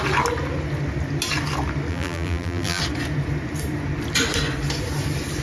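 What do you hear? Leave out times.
Perforated metal spatula stirring and scraping chicken curry with potatoes around a metal kadhai.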